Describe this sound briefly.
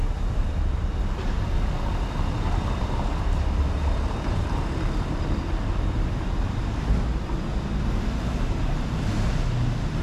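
Street traffic noise.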